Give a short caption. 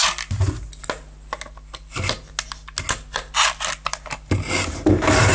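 LEGO plastic parts being handled and snapped together: scattered sharp clicks and scrapes as a rubber tyre is worked onto a wheel hub and the wheel pushed onto an axle.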